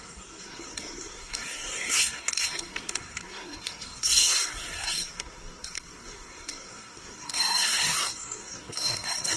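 Spinning fishing reel whirring and clicking in several short bursts while a fish pulls on the bent rod.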